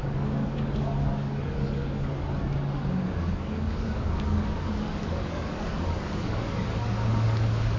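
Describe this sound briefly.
Road traffic: a steady low rumble with the hum of vehicle engines.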